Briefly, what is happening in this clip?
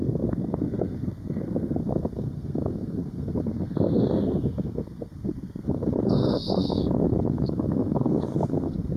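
Wind buffeting the microphone in gusts, with a bird calling now and then over it.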